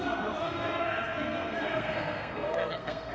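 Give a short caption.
A basketball bouncing and sneakers squeaking on a hardwood gym floor during play.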